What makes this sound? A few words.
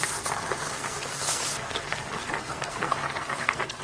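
boiling soup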